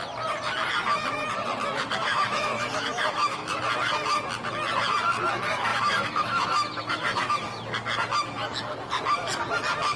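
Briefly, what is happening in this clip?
A flock of flamingos honking: a dense chorus of many overlapping calls at once, without a break.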